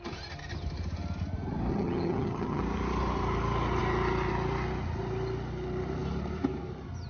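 A TVS motor scooter's small engine comes to life about a second in and runs steadily as the scooter pulls away with two riders. It is loudest a couple of seconds later, then fades as the scooter rides off into the distance.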